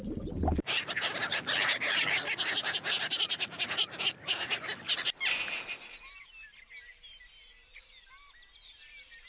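A dense crackling of rapid clicks for the first five seconds or so, then many small birds chirping and trilling in quick, overlapping calls.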